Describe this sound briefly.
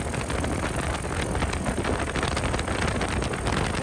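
Honda SL70 minibike with a Lifan 125cc single-cylinder four-stroke engine running steadily while riding along, mixed with constant wind rush on the microphone.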